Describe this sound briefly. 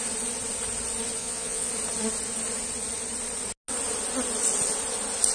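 A large colony of honey bees buzzing steadily, a constant hum around the opened log hive as the colony is disturbed by the honey harvest. Scattered short clicks and knocks from handling the comb sound over it.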